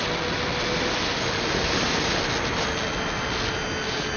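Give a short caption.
Electric motor and propeller of a radio-controlled model plane, heard from its onboard camera.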